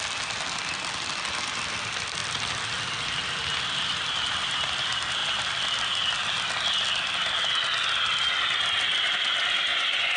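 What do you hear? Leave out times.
HO scale model freight cars rolling on track, a light steady clatter.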